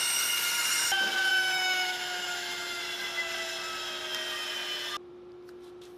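Band saw running as it cuts a thin plate. About a second in, its pitch starts falling slowly as the blade coasts down. About five seconds in, the saw noise stops suddenly, leaving faint rubbing and clicks of masking tape being handled.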